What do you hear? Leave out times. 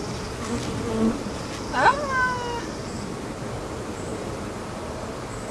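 Honeybees buzzing as a steady hum around an open hive.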